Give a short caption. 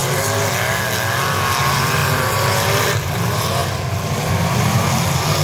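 V8 off-road derby cars' engines revving hard, several at once, their pitch rising and falling over and over as they spin and push across the dirt arena.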